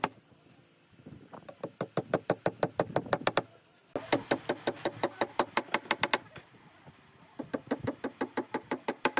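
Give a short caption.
Cordless drill boring into pine in several bursts.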